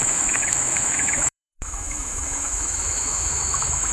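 Steady high-pitched insect chorus, cut by a brief drop to silence about one and a half seconds in, then a low rumble that starts suddenly and fades over the next two seconds.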